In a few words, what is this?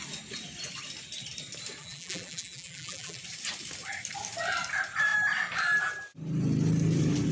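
rooster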